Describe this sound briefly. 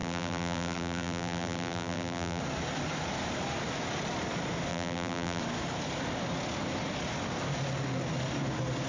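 Pressure washers running, a steady low motor hum under the continuous hiss of water jets spraying onto motocross bikes.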